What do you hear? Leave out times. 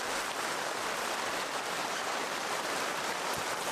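Heavy rain pouring onto a camping tarp.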